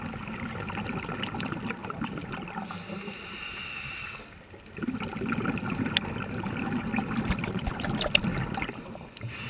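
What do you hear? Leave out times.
Scuba diver breathing underwater through a regulator.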